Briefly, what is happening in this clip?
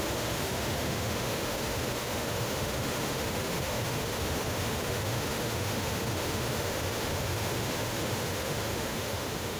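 Waterfall cascading over rock into a creek.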